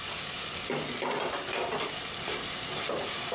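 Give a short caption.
Coconut strips and spice paste sizzling in hot oil in a metal pan, being fried down, with a steady hiss. They are stirred with a wooden spatula that scrapes and knocks against the pan at irregular intervals.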